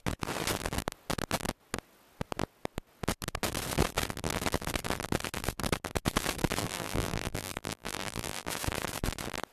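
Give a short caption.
Wind buffeting the microphone.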